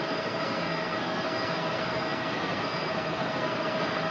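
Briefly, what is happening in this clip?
Helicopter cabin noise: the engine and rotor running steadily in flight, a constant rush with a steady whine over it that does not change.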